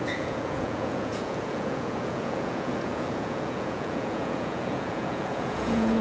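Steady street traffic on wet roads: a constant hiss of tyres and engines. Near the end a louder, low engine hum comes in.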